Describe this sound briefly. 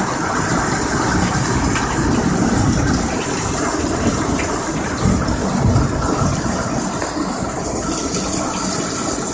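Torrential rain pouring down steadily in a thunderstorm, a dense rush of falling water.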